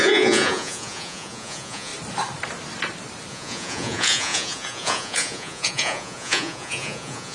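A person coughing once, loudly, at the start, followed by scattered faint clicks and knocks.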